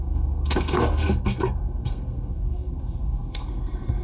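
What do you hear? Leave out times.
Small clicks and knocks of makeup items being handled.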